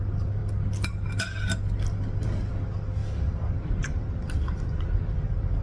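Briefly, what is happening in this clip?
Close-miked eating and drinking: sips and swallows from a glass mug of lemon water.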